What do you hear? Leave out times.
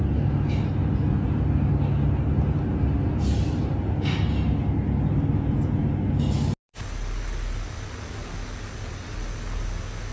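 Kitten purring close to the microphone: a steady low rumble.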